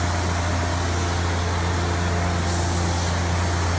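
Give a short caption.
Compressed-air spray gun hissing as tinted shading color is sprayed onto a cherry tabletop.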